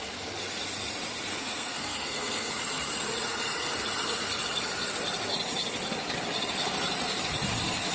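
G gauge live steam locomotive running along the track: a steady hiss with the rattle of its wheels and motion, growing slightly louder.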